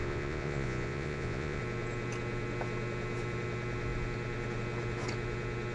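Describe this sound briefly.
A steady electrical hum with several fixed tones runs throughout. Now and then there are soft clicks and taps of a metal fork against a styrofoam food container.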